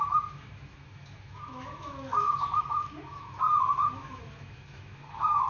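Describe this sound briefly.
Zebra doves (perkutut) cooing.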